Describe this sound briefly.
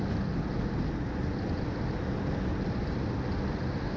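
BMW R1250GS Adventure's boxer-twin engine running at road speed, mixed with wind rush and tyre noise picked up by a camera on the front of the bike.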